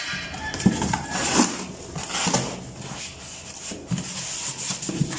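Cardboard packaging and a styrofoam packing insert being handled and rubbed in a box, irregular scraping and rustling with a few short knocks.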